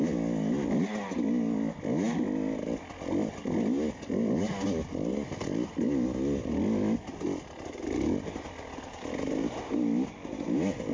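Enduro motorcycle engine under hard riding, revving up and dropping back over and over, about once a second, as the throttle is worked over rough dirt.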